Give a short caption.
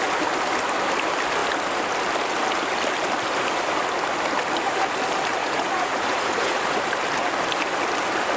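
Shallow rocky river rushing over stones and small rapids, a steady, even flowing noise.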